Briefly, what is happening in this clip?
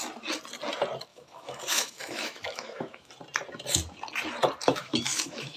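Several people crunching and chewing cheese balls at once: a run of small, irregular crunches and mouth noises.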